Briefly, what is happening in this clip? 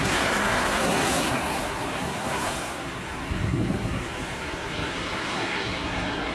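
Red Hen diesel railcar approaching and passing close by.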